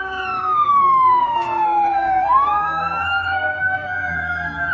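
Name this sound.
siren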